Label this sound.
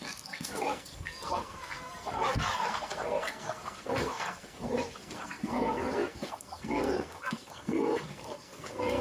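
farm animals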